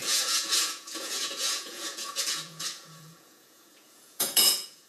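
A spoon scraping and stirring rice in a rice cooker's metal pot: a quick run of scrapes and knocks, then two short low tones and a single sharp clack about four and a half seconds in.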